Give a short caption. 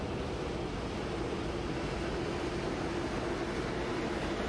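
Road traffic passing close by: a heavy truck's diesel engine running loud as it approaches and goes past.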